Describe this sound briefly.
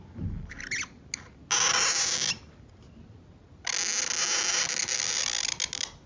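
Calligraphy pen nib scratching across paper as it draws ink strokes: two long scratches.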